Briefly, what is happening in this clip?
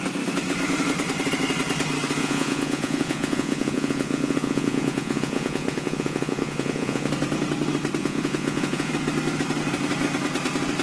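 1974 Yamaha DT250 enduro's single-cylinder two-stroke engine running steadily.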